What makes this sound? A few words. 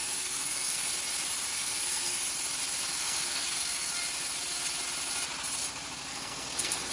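bandsaw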